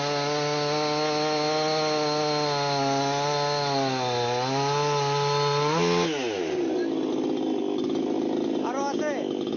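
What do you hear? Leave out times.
A 60 cc two-stroke chainsaw with a 28-inch bar idles with a couple of quick throttle blips.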